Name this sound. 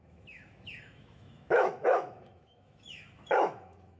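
dog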